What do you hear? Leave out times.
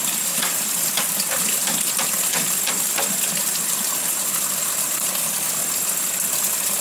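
Water running from a bamboo pipe and splashing steadily into a bamboo tub.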